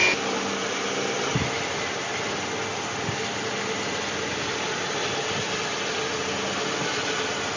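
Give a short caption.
Steady workshop machine noise runs throughout.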